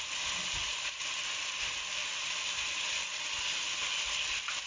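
Chicken and tomato masala sizzling in a metal pot over a full gas flame: a steady hiss, with a plastic spatula now and then scraping against the pot as it is stirred.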